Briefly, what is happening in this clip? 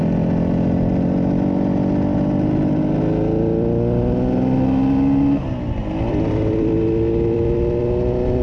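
Yamaha YDS3's two-stroke twin engine running under way.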